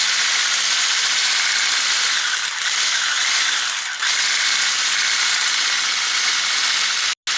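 Electric stick whisk running steadily, its wire whisk beating flour into a bowl of eggs, sugar and oil for cupcake batter, with a whirring hiss and light rattle; it cuts out for a moment near the end.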